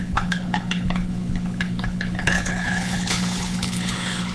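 A spoon stirring instant coffee in a cup of hot water, clinking lightly against the side in a quick run of clinks through about the first two seconds, then fewer and fainter.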